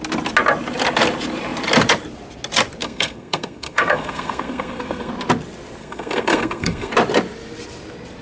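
A string of irregular sharp knocks and clicks, some of them loud, with softer scraping and rustling in between.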